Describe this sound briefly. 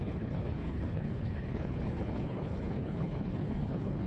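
Quad bike (ATV) engine running steadily, loud and heavy in the low end.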